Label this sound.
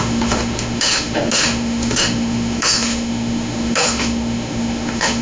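pan stirring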